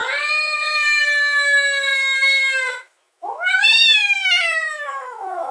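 Angry domestic cat yowling in two long drawn-out calls. The first is held at a steady pitch for about three seconds; the second rises, then slides slowly down.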